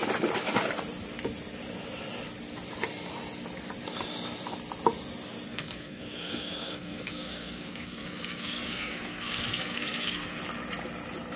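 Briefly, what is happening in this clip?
Chicken broth poured from a carton into a pot of vegetables cooking in butter.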